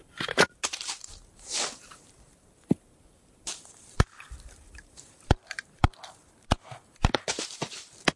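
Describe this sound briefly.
Hatchet splitting small pieces of firewood into kindling on a wooden chopping stump.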